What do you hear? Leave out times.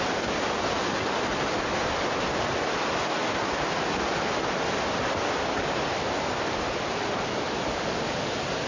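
Steady rush of falling water from a nearby waterfall, an even unbroken noise.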